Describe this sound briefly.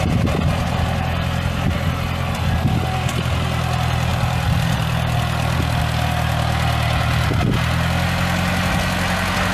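Ford 5000 tractor's four-cylinder gas engine idling steadily.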